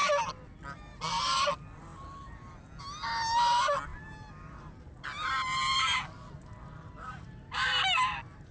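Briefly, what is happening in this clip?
A flock of white domestic geese honking.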